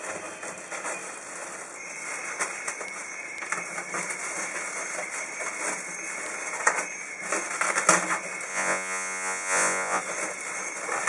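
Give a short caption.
Plastic cling film crinkling and crackling as it is pulled off a roll and wrapped around a head of hair.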